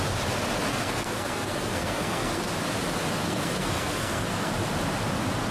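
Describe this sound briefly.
Steady rushing roar of large breaking ocean surf mixed with wind, swelling and easing slowly.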